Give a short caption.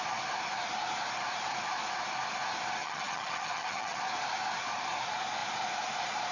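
Handheld hair dryer running steadily, blowing air on wet chalk paste to dry it, with an even motor whine.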